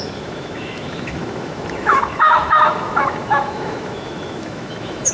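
Wild turkey tom gobbling once, a rapid rattling call lasting about a second and a half, starting about two seconds in.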